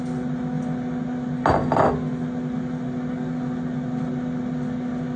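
Steady hum of a preheated Instant air fryer running. About one and a half seconds in come two sharp clinks, a third of a second apart, as a glass mixing bowl knocks against the air fryer's cooking tray while carrots are tipped onto it.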